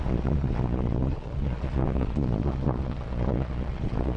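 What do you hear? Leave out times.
Truck engine running with a steady low drone while driving.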